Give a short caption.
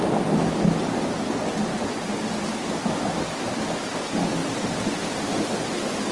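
Steady rain falling during a thunderstorm, with rolls of thunder rumbling.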